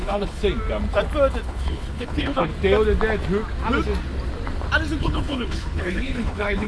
cologne, scheibenstreet, horse race track, parking area, flee market
flee market in the early afternoon - talks and sounds while packing
soundmap nrw: social ambiences/ listen to the people in & outdoor topographic field recordings
19 August 2009, ~14:00